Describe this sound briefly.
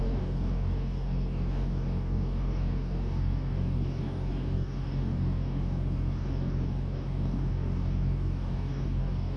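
Steady low hum of an idling diesel truck engine, with diesel running from a pump nozzle into a plastic jerry can.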